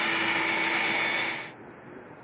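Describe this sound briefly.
Four turbofan jet engines of a Boeing 747-400 SuperTanker running as it taxis close by: a loud, steady rush with a few held whining tones.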